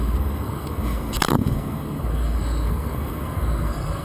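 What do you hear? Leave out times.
Seagull knocking at a GoPro camera on the ground.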